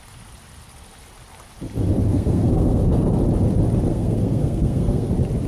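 Steady rain falling on wet pavement. About two seconds in, a loud, low roll of thunder starts suddenly and keeps rumbling over the rain.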